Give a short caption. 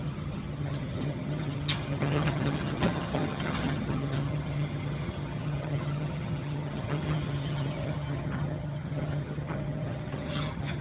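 Link-Belt hydraulic excavator's diesel engine running steadily.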